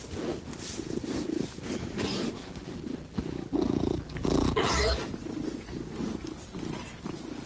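Domestic cat purring close to the microphone, a steady rough rumble, with one brief louder bump about halfway through.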